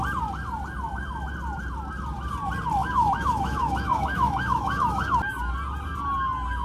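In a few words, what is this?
police siren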